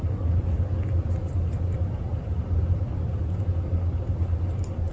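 Steady low background hum, with a few faint light ticks near the end.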